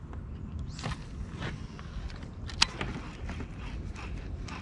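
Baitcasting reel being cranked to retrieve a bladed jig in a stop-and-go retrieve: the handle and gears give a run of soft, irregular clicks, with two sharper clicks, one near the start and one about two and a half seconds in.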